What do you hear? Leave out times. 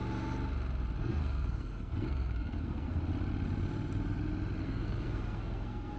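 Honda motorcycle engine running on the move, heard from the bike with a rush of air noise.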